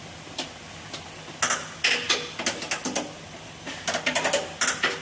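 Two runs of sharp mechanical clicking and clattering, each about a second and a half long, over a steady low hum.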